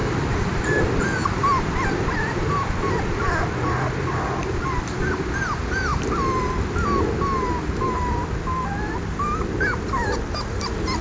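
Young puppies whimpering and whining in a long run of short, high cries that bend up and fall in pitch, over a steady low background rumble.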